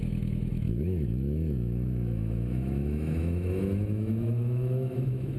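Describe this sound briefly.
Yamaha YZF-R1 sport bike's inline-four engine revving.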